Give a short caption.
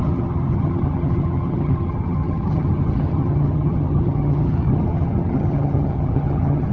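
Manila LRT Line 1 light-rail train running on its elevated track, heard from inside the car: a steady, even rumble with faint whining tones above it.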